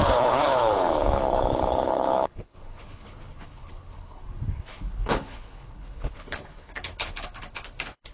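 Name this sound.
chainsaw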